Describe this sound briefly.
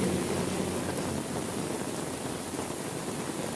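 Heavy rain beating steadily on window glass.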